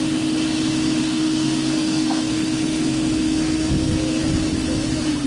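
Vacuum cleaner running steadily as the draw on a wood gasifier, a whine over a loud rushing hiss. About four and a half seconds in it is switched off, and its motor whine slides down in pitch and fades as it winds down.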